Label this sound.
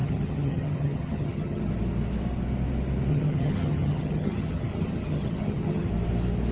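vehicle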